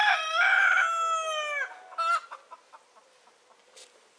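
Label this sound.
chicken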